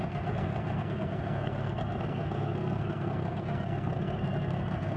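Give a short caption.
Small fishing boat's outboard motor running steadily while the boat is under way.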